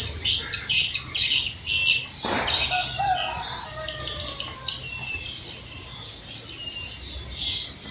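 Steady high-pitched insect chorus from the streamside forest, with a pulsing layer that eases about four seconds in. A few faint bird calls come about two and a half to three and a half seconds in.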